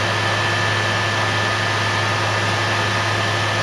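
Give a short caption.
Well-drilling rig running steadily while drilling the bore: a constant machine hum with a steady high tone over it, and no knocks or pauses.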